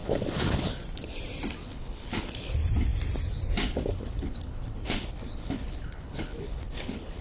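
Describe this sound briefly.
Leaves and twigs of an acerola tree rustling as the fruit is picked by hand, with irregular small snaps and clicks.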